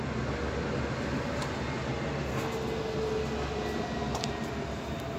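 Dubai Tram running at speed, heard from inside the passenger cabin: a steady low rumble with a faint hum around the middle.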